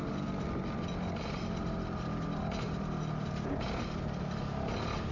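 Kart engine running steadily at low speed as the kart rolls along, heard close up from onboard the kart.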